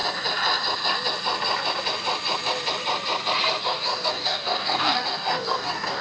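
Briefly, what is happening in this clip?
Märklin gauge 1 BR 89 model steam locomotive's sound unit chuffing in an even rhythm, growing louder as the train approaches on the garden track.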